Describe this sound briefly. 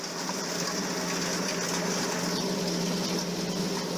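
Electric-motor-driven rock-crushing machinery running, crunching and clattering as gold-quartz ore is fed into a 6x10 jaw crusher, over a steady machine hum.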